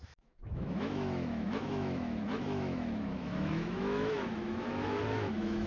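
Car engine revving repeatedly, its pitch rising and falling several times, then holding steady near the end.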